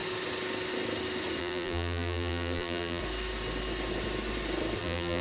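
Cordless drill running a step drill bit through a truck's fender panel, with a steady motor whine over the noise of the bit cutting.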